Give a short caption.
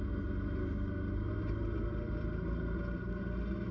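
Side-by-side UTV's engine running steadily as it drives along, heard from inside the open roll-cage cab, with a constant low rumble under it.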